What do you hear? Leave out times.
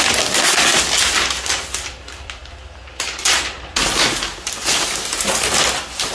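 Self-adhesive PVC marble sheet and its paper backing rustling and crinkling in irregular bursts as the backing is peeled away and the sheet is pressed down by hand.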